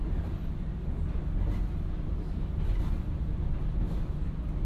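Running noise of a 115 series electric train at speed, heard from inside the carriage: a steady low rumble of wheels on the rails with a faint hum over it.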